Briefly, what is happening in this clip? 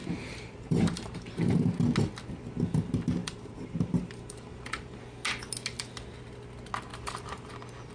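A freshly cast plaster volcano being scraped with a small hand tool to take off the mold lines and leftover mold: irregular small clicks, scrapes and crackles of plaster flakes.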